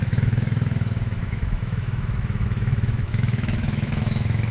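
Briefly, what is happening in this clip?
A passing motor vehicle's engine.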